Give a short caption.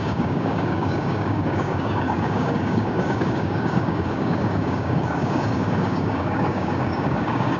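Freight locomotive horn sounding at a grade crossing: a brief blast.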